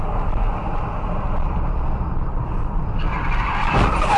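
Steady car road and engine noise heard from inside the cabin. About three seconds in, a hiss of tyres skidding under hard braking joins it, with a sharp bang near the end.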